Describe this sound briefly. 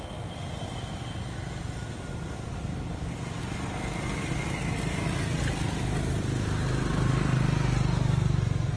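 A motor vehicle passing.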